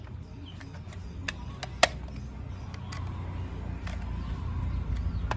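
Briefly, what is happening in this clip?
A few sharp plastic clicks and taps as a screwdriver is worked on a toy locomotive's plastic body.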